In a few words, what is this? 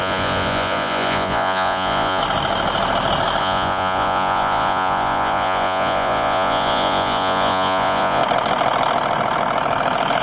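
truck engine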